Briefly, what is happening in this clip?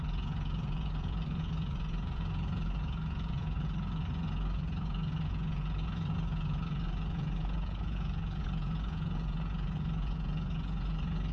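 Outrigger boat's engine running steadily under way, holding an even speed with no change in pitch.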